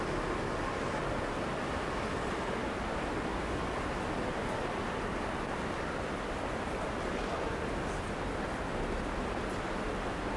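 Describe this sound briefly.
Steady city street ambience: a continuous wash of traffic noise with faint voices of passers-by.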